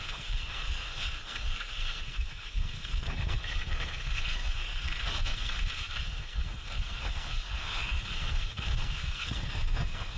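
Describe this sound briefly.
Skis sliding and scraping over snow, a steady hiss, with wind buffeting the camera microphone as a low rumble and a few sharper bumps along the way.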